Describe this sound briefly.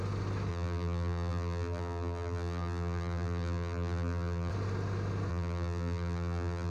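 Farm tractor engine running steadily while the tractor drives across a tilled field towing a harrow.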